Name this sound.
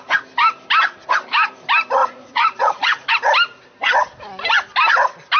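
dog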